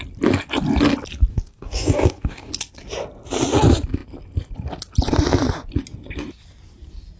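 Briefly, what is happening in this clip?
Close-miked eating sounds: slurps of thin wheat noodles in broth and chewing, in an irregular run of short, loud bursts.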